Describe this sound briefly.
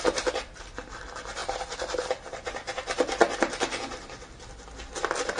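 Shaving brush swirled through lather on a stubbly face.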